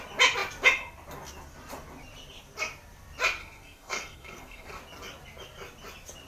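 Shih Tzu puppies wrestling and giving short, sharp play barks and yips, several in quick succession, loudest in the first half.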